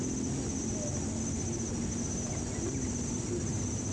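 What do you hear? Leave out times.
Insects trilling steadily in forest undergrowth, a high rapidly pulsing buzz.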